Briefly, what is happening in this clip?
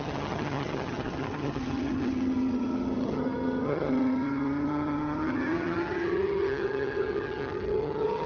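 Racing motorcycle engine heard onboard at speed under a steady rush of noise.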